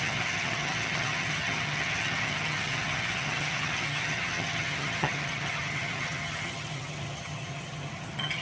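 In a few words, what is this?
wok cooking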